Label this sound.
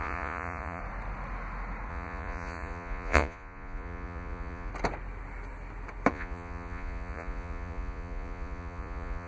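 car liftgate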